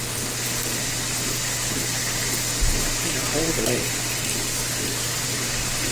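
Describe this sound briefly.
Meat sizzling on an electric hot pot and grill combo: a steady frying hiss.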